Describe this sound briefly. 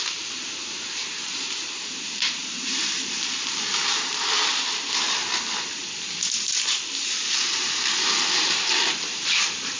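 A blade scoring and scraping across a foil-faced rigid foam insulation board, in scattered scratchy strokes over a steady hiss.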